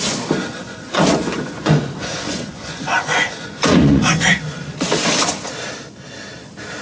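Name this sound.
van door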